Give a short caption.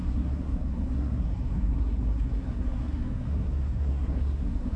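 Motorboat under way.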